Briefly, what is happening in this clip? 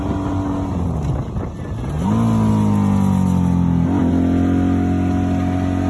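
Honda Magna VF750C's V4 engine heard from the rider's seat while riding. Its pitch sags and climbs back up several times.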